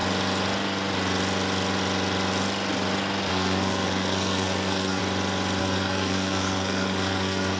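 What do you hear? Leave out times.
Detroit Diesel 4-71 two-stroke diesel of a Dynahoe 200-4 backhoe running steadily while the backhoe digs.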